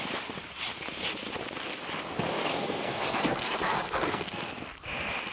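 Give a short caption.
Crackling, rustling handling noise: a ski jacket's fabric rubbing against the phone's microphone.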